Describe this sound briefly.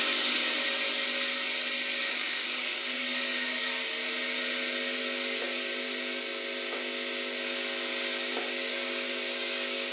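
Generic Ulka-type vibratory pump of an espresso machine buzzing steadily while pulling a shot of espresso.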